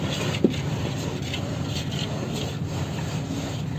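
Dry masala powder being stirred in a steel bowl: a soft, steady rubbing and scraping.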